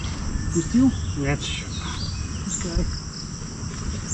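Steady high, thin insect drone, with a few short low voice sounds and a single knock about three seconds in.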